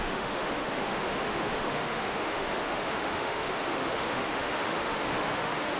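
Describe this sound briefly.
Steady rushing of a mountain river through a rock gorge, an even roar of water with no breaks.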